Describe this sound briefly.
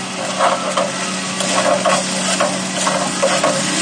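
Metal spatula scraping and clinking against a wok as noodles are stir-fried.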